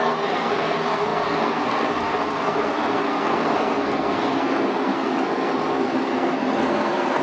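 A field of NASCAR Cup stock cars with pushrod V8 engines running around the oval, a loud steady drone of many engines overlapping.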